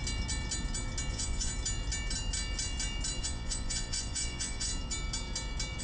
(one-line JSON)
{"title": "Canal St. crossing, Chicago IL - Metra railroad crossing, single locomotive pass", "date": "2009-08-21 17:38:00", "latitude": "41.89", "longitude": "-87.64", "altitude": "178", "timezone": "Europe/Berlin"}